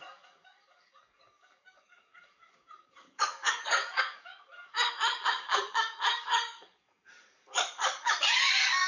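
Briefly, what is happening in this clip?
Jubilee hybrid macaw mimicking laughter.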